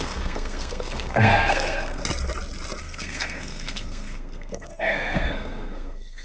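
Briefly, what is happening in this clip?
Packaging of two Topps Chrome Sapphire trading card boxes being torn open: a run of crinkling and crackling.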